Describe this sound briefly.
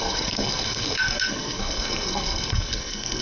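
Underwater ambience picked up through a GoPro's waterproof housing: a steady low water rush with scattered faint clicks.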